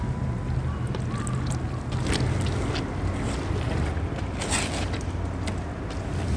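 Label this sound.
car washing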